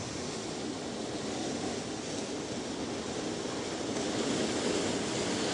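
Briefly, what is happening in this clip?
Ocean surf.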